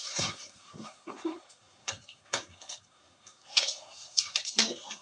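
Marker pen writing on a whiteboard: a faint, irregular run of short scratchy strokes and taps.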